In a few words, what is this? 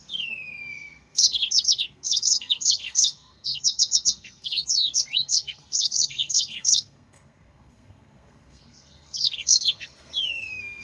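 canary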